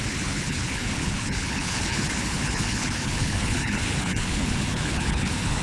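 Heavy Atlantic surf breaking and washing up a sandy beach: a steady rush of wave noise, heaviest in the low end, that stays even throughout.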